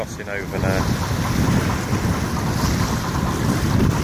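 Wind buffeting the microphone: a steady low rumble that grows a little louder after the first second.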